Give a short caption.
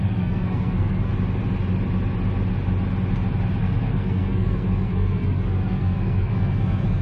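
Large tractor's diesel engine running steadily under load, a low even drone.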